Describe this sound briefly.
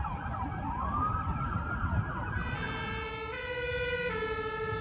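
Emergency vehicle sirens: a wailing siren that falls and rises again.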